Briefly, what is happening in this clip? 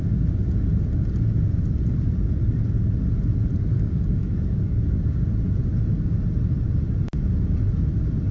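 Cabin noise aboard a Boeing 777 rolling on the ground.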